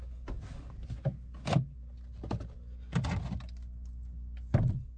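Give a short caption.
Plastic oil bottles and a plastic jug being lifted out of a fiberglass boat locker and set down: irregular hollow knocks and clunks, about ten of them, over a steady low hum.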